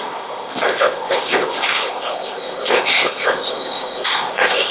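Kitchen knife cutting raw beef into pieces on a wooden cutting board for grinding: a few sharp knocks of the blade on the board, the loudest about four seconds in, between softer sounds of the meat being handled.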